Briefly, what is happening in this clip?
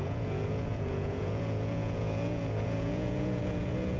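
Winged sprint car's V8 engine at racing speed, heard from on board the car. The pitch rises and holds high.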